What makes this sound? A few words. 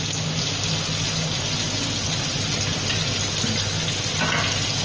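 frying pan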